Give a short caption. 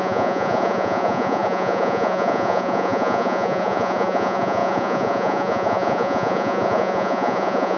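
Milling machine running steadily with a boring bar in its spindle, boring out a valve-port bowl in a cast-iron Cummins 5.9 cylinder head. The machine drone holds level throughout, with several steady tones.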